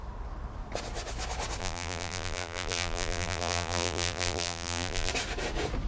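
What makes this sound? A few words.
paint rubbing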